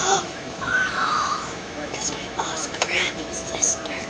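A girl whispering softly, with faint rustling of plush toys being moved.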